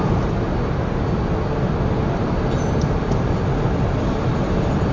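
Steady rushing hum of an E5 series Shinkansen standing at the platform with its onboard equipment running, with a faint high click about three seconds in.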